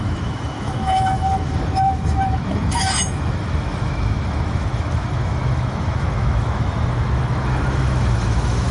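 CAF Urbos streetcar passing in city traffic: a steady low rumble of the tram and road traffic, with a few short, sharp high-pitched sounds about one to three seconds in.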